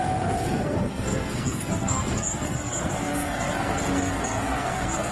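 Heavy tow truck towing a bus along a road: the truck's engine running with tyre and road noise, a steady dense rumble.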